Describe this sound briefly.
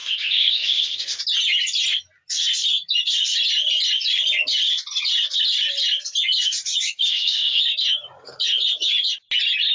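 A large flock of budgerigars chattering and chirping continuously, many high overlapping calls at once.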